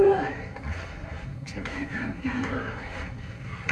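A woman's drawn-out "ooh" trailing off at the start, then a quiet room with faint rustling of fabric being handled and a brief soft hum about two seconds in.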